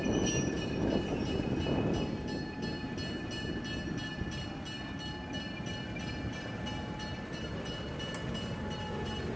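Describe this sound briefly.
Diesel-hauled excursion train rolling past, its wheels clicking over rail joints in a regular rhythm and the rumble fading as it draws away.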